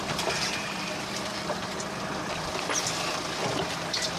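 Suzuki 4x4's engine running steadily as it drives through mud and water, with scattered short splashes and knocks.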